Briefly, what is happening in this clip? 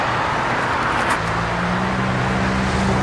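Steady road traffic noise.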